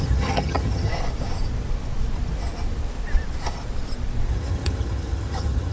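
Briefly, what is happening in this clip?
A metal outdoor electrical box being turned by hand onto a threaded half-inch fitting on a pump: scattered light clicks and scraping of metal on metal, over a steady low rumble.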